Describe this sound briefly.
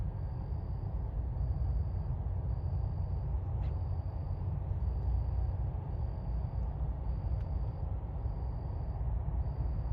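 Steady low rumble of a harbour at night.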